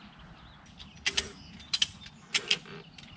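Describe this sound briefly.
Ratchet strap being tightened by hand around the folded over-the-tire track on a skid loader tire.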